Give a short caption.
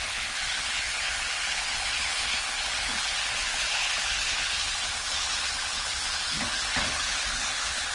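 Bacon sizzling in a frying pan on a portable gas stove, a steady loud hiss with a few soft knocks of the spatula against the pan.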